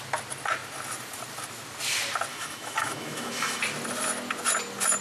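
Scattered clicks and taps of a brass hose-barb fitting being handled and screwed into the port of a plastic DC oil transfer pump, the sharpest click about three-quarters of half a second in and a quick run of clicks near the end, with a brief rustle about one and a half seconds in.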